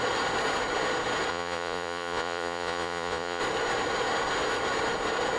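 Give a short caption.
Metal fidget spinners, a brass two-blade one and a copper-and-brass three-blade one, spinning flat on a wooden desk: a steady whirring hum of their bearings, with the spinners vibrating against the wood.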